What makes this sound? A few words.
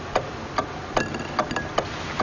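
clock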